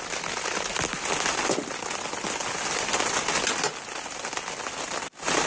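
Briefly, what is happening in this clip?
Steady rain pattering on a tent, with scattered sharp drop taps.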